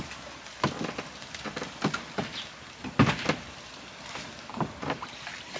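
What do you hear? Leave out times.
Irregular knocks, clicks and clatter, as of cookware and utensils being handled.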